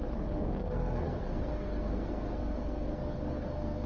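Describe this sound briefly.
Car cabin noise from inside a taxi moving slowly in queued traffic: a steady low engine and road rumble.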